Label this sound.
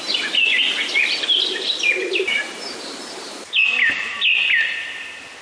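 goat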